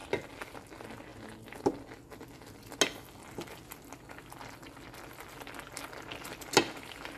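Grated carrots simmering in milk in a steel pan, a steady low bubbling as the milk reduces, stirred with a wooden spoon. A few sharp clicks are spread through it, the loudest near the end.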